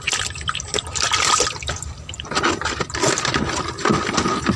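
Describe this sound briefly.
Hands squelching and splashing in shallow muddy water in irregular short bursts, as stranded fish are felt for and picked out of the mud.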